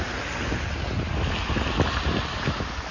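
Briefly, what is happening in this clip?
Wind buffeting the microphone in irregular low rumbles over a steady hiss of rain and wet, slushy street.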